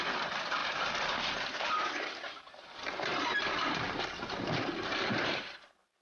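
Street background ambience, a noisy hum of a busy street, that cuts off suddenly about five and a half seconds in.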